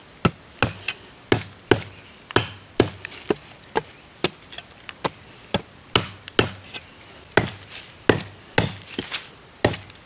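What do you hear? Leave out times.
Machete chopping and trimming a wooden stick against a log.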